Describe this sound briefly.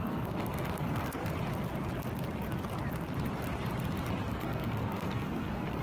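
Steady rain falling on water and wet sand, with many separate drop ticks over a steady low rush.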